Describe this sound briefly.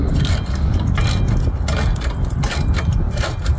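Socket ratchet clicking repeatedly and unevenly as it is worked back and forth to loosen the 10 mm nut holding the car battery's hold-down bracket.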